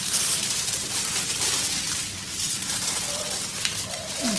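Parchment paper and aluminium foil crinkling as a meat mixture is rolled up in them by hand.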